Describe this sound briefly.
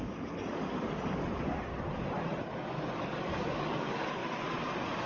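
Wooden roller coaster train running along its track, a loud continuous rumble and clatter.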